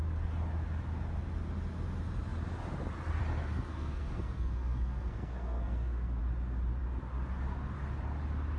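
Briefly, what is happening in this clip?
Road noise inside a moving car's cabin.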